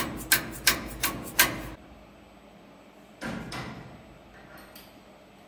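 A dead blow hammer tapping aluminium stock down onto steel parallels in a CNC mill vise: about six sharp knocks, roughly three a second, each with a dull thud. The taps seat the stock and close small gaps so it sits flat. A softer brief noise follows a little later.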